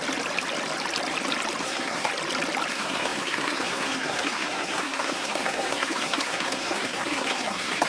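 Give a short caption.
Steady trickling and splashing of aquarium water circulating in a small nano cube tank, with faint scattered ticks.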